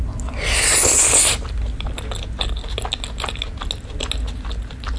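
Close-miked eating of creamy rose-sauce shrimp spaghetti: a loud hissing slurp of noodles about a second in, then chewing with many small wet mouth clicks.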